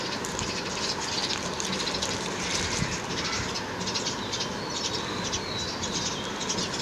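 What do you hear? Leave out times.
KitKat wrappers of foil and paper crinkling and rustling in the hands as the chocolate fingers are unwrapped, in many small irregular crackles over a steady background hiss.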